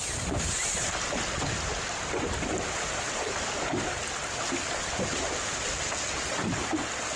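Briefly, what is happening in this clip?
Choppy waves slapping and splashing against the hull of a small boat, with irregular knocks, over steady wind rushing on the microphone.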